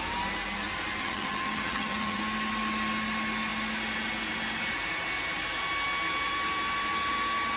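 Kenwood Multi-Pro food processor with its spice-mill jar grinding dry-roasted cumin, coriander seed and dried red chillies to powder. The motor switches on suddenly, its whine rising briefly as it spins up, then runs steadily and loudly.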